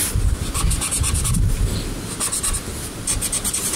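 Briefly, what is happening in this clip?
Pencil and a pointed white shading tool scratching and rubbing on a paper tile in runs of quick back-and-forth strokes, with soft low knocks from the hand and tile against the table.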